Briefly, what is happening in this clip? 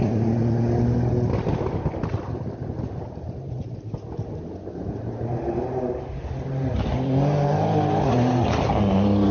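Ford Fiesta Rally3's turbocharged 1.5-litre three-cylinder engine pulling hard through tight bends, revving up and dropping back at each gear change as the car comes past, over several separate passes.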